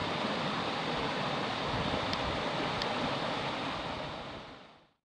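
Steady rushing of a small mountain stream flowing over rocks, fading out to silence a little past four and a half seconds in.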